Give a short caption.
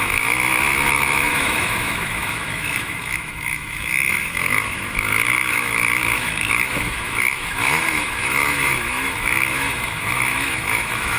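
Race ATV engine running hard under throttle, heard from on board the quad, rising and falling with the riding.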